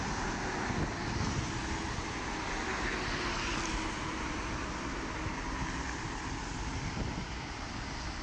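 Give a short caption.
Wind buffeting the microphone over steady traffic noise, with cars passing on a wet bridge road.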